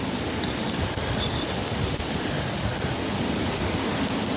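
Charcoal fire under a spit-roasted rabbit, a steady hiss with scattered faint crackles.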